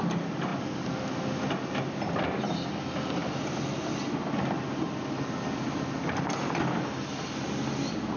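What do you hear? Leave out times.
Doosan crawler excavator's diesel engine running steadily under load while the bucket digs into soil, with irregular clanks and scrapes of the bucket and earth.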